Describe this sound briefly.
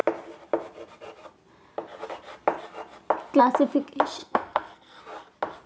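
Chalk writing on a chalkboard.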